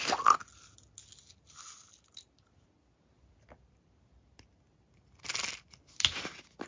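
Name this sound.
plastic packaging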